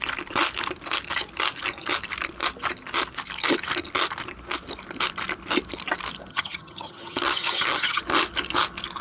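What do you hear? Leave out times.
A person chewing food close to the microphone, with crisp crunches and wet mouth clicks.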